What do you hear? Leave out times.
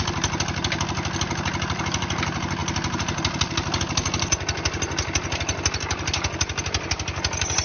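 Engine of a sugarcane crusher running steadily with a fast, even beat, driving the crushing rollers as cane stalks are fed in.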